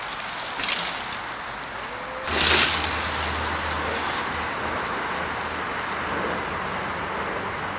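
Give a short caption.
Mountain bike riding a dirt-jump trail.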